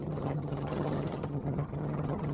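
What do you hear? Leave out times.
Airbus H125 helicopter hovering low and close: its rotor and single turboshaft engine running loud, with rotor-wash wind buffeting the microphone. A high turbine whine fades in and out over the steady rotor noise.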